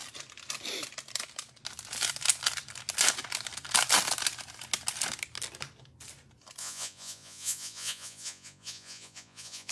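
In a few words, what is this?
card pack wrapper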